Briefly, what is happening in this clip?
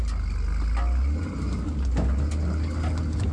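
Nissan rock-crawler rig's engine running at low revs, a steady low rumble.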